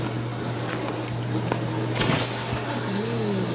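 Steady low electrical hum with background hiss, broken by a single short knock a little over one and a half seconds in and a brief soft vocal sound, rising then falling, near the end.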